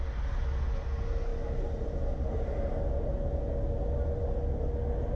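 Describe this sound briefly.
Mercedes-Benz O405NÜ bus's diesel engine and running gear, a deep steady rumble with a steady whine held over it.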